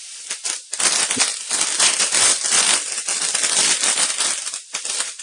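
Foil wrapper of a 2021 Panini Chronicles baseball card pack crinkling and tearing as it is pulled open by hand: a run of quick, faint crackles, busiest in the middle and thinning out near the end.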